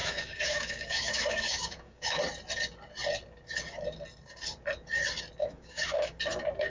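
Metal spoon stirring hard, still-solid beeswax pellets in a small stainless steel pot, scraping and clinking against the pot's bottom and sides in quick, irregular strokes, with a faint ringing from the pot.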